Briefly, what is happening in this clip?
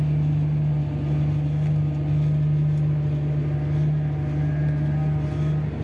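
Massey Ferguson tractor's engine running at a steady pace while pulling a corn planter, heard from inside the cab as one constant low hum with a wash of machine noise above it.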